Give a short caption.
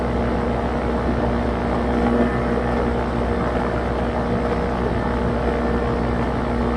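Paramotor engine and propeller running steadily at cruise power in flight, a constant drone holding one pitch throughout.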